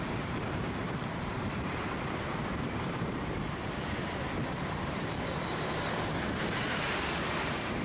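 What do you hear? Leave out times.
Steady wind rush on the microphone of a moving motorcycle, under a low engine hum that slowly rises and falls in pitch, with surrounding road traffic.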